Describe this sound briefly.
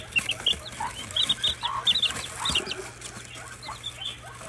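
A brood of young chicks and African goose goslings peeping.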